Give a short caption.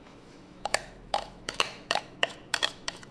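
Electric blender blending garlic sauce: a short burst.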